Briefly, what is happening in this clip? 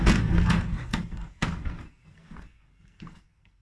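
Hotpoint Ariston front-loading washing machine with an unbalanced load, its tachometer disconnected and one shock absorber removed.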